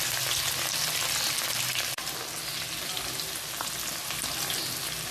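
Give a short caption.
Pork, garlic, onion and tomato sizzling in hot oil in a nonstick wok.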